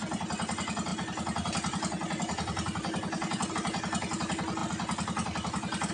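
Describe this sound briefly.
Outrigger fishing boat's engine running steadily at an even pitch.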